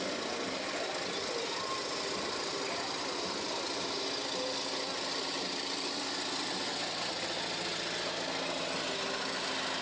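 Monster truck's engine running steadily as the truck drives slowly, with a fast even pulse.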